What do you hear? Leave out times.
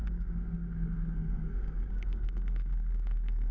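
Motorcycle engine running steadily while riding.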